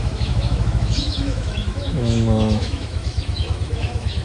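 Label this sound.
vehicle engine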